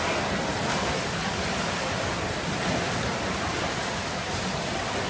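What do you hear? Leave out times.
Steady noisy ambience of an indoor pool hall.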